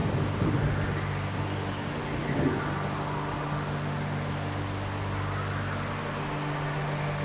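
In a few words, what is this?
drone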